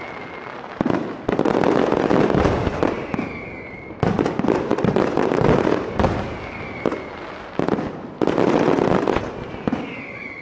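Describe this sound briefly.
Large aerial fireworks display.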